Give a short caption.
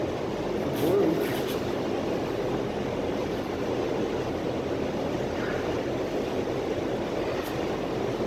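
Steady room noise with a handful of short, forceful breaths from a man doing barbell back squats.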